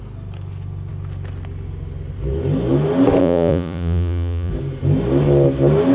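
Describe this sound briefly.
2020 Ford F-150 Raptor's twin-turbo 3.5-litre EcoBoost V6 heard at its dual exhaust tips, idling steadily.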